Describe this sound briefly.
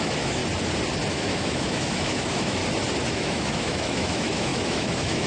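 Fast-flowing whitewater rapids rushing and pouring over rocks in a steady, unbroken rush.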